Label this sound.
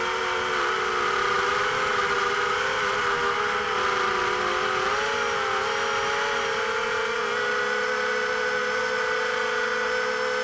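quadcopter motors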